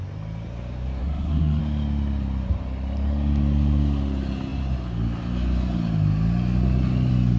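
Off-road truck engine running under load, its pitch rising and falling about four times as the throttle is worked up and back off.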